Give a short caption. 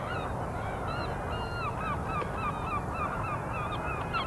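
Birds calling, many short repeated calls coming thick and fast, over a steady low background rumble.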